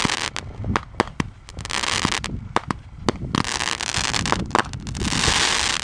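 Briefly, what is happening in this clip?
Consumer aerial fireworks going off.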